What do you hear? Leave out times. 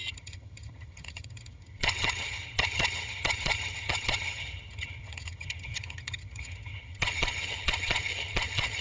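A shot timer's start beep.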